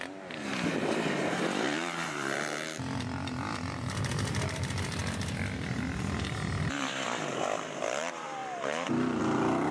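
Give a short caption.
Sand rail dune buggy engines revving hard as they climb and jump the sand, the engine pitch sweeping up and down again and again, with abrupt changes from one vehicle to the next.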